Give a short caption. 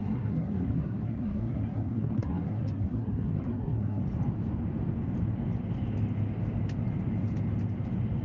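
E7 series Shinkansen running at speed, heard from inside the passenger cabin: a steady low rumble and rushing noise, with faint scattered ticks.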